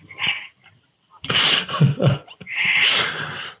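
A man laughing in several short, breathy bursts, the longest about three seconds in.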